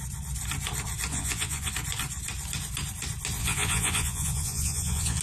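A 1500-grit diamond plate on a KME guided sharpener stroked across an AUS-10 steel knife edge: faint rubbing scrapes with many small irregular ticks, a few sharper ones near the end. The strokes are raising and flipping the burr along the edge, with more work at the heel.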